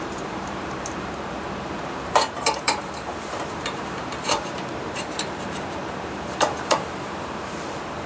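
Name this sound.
screwdriver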